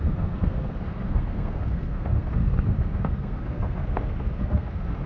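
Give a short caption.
Vehicle driving on a gravel road: a steady low rumble of tyres and running gear.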